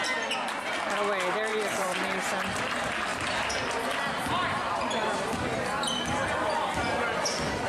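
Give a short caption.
Basketball game sounds in a large gym: a ball dribbled on the hardwood court and spectators talking and shouting.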